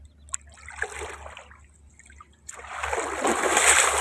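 Water splashing and sloshing as a person wades through shallow river water, starting after a quiet stretch about two-thirds of the way in and growing louder. A single faint click comes about half a second in.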